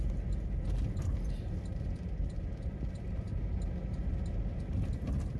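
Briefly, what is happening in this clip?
Steady low rumble of a car driving slowly over a snow- and ice-packed road, heard from inside the car.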